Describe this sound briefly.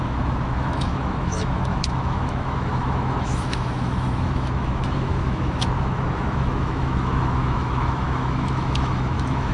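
A boat motor hums steadily over a constant background hiss.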